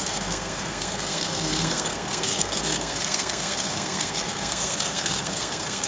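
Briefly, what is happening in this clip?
Laser marking machine engraving stainless steel: a steady hiss that flickers in the highs.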